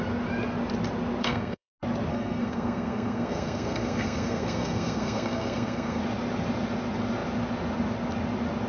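A steady machine hum with a constant low drone, like a running fan. It is broken by one sharp knock about one and a half seconds in and a brief drop to silence just before two seconds.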